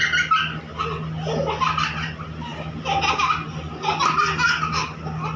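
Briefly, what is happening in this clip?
A baby and a young girl laughing, in four or five bursts of giggling.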